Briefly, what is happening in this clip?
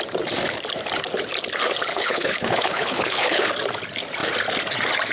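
Water splashing and sloshing in plastic tubs as ash gourds are scrubbed and turned by hand.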